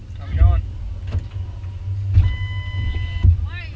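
A pickup's passenger door opening and shutting with heavy thuds as a passenger gets in, the shut about three and a half seconds in being the loudest. A steady chime tone sounds for about a second before the door shuts and stops as it closes. There are brief voices under a low idle rumble.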